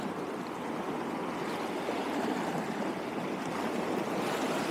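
Waves washing steadily against the shore, an even rushing noise with no single splashes standing out.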